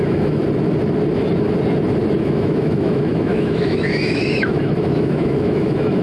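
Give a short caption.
Steady in-flight cabin noise of an Airbus A220-300 from a seat over the wing: the deep, even roar of airflow and its Pratt & Whitney PW1500G geared turbofans. Faint voices come and go.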